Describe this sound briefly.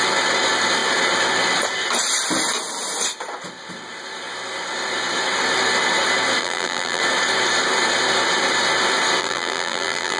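Machinery of an automated laser-marking cell running with a steady hiss and low hum.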